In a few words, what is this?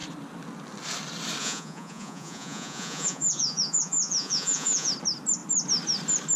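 songbird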